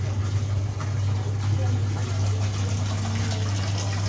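Water pumped by a submersible Tetra Pond Pump 1000 pouring and splashing from an outlet pipe into a fish tank, as a steady gush with a low hum underneath.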